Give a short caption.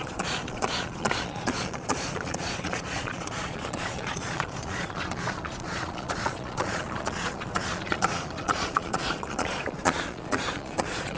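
Plastic trigger spray bottle squeezed over and over, each pull a short click and a spritz of spray onto a wooden fence, in many quick, unevenly spaced strokes.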